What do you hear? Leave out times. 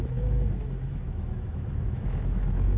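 Jeep 4x4 driving slowly over a rutted, muddy forest track, heard from inside the cabin: a steady low engine and road drone, with a few sharp knocks as the vehicle jolts along.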